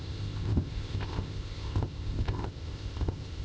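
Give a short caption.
Inside a car cabin driving on a wet road in heavy rain: a steady low rumble of road and engine noise, with raindrops ticking on the windscreen and roof throughout.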